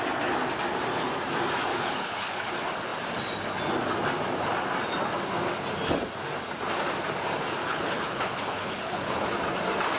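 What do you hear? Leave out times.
Building demolition by a hydraulic excavator: a steady din of machinery and breaking, falling debris.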